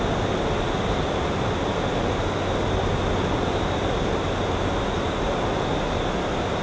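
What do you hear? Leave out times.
A low, distant engine drone over a steady hiss of outdoor noise.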